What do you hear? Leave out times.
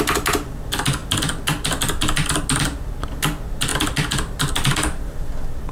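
Typing on a computer keyboard: an irregular run of quick keystrokes with a few short pauses.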